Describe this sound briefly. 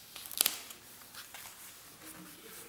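A paper sticker being pressed onto a glossy album page.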